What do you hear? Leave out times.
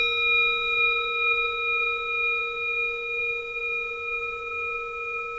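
A Tibetan bell-metal instrument rings on after a single strike.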